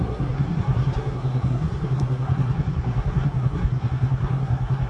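Polaris RZR side-by-side's engine idling steadily with an even, fast pulse while the machine sits stopped.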